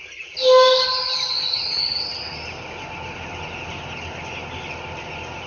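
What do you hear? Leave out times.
A large flock of young chicks peeping, a dense, steady chatter of high chirps.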